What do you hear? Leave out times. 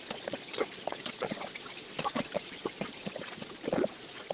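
Wire mesh skimmer scooping meat out of broth in a steel pot: liquid splashing and dripping, with many quick clinks of the wire against the pot.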